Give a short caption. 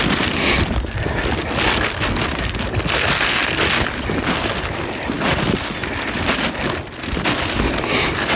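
A person's footsteps through dry meadow grass, with the grass and clothing rustling at each step.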